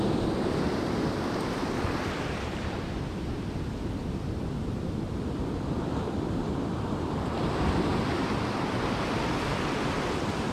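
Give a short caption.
Ocean surf breaking and washing up over beach sand: a continuous rushing hiss that swells as each wave runs in.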